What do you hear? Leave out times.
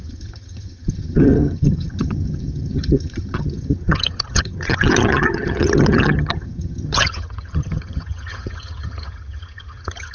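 Water gurgling and bubbling around a submerged action camera as a spearfishing diver swims up, in irregular bursts.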